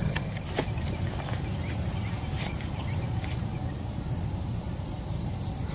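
Insects droning in a steady, high-pitched trill that holds without a break, over a low background rumble.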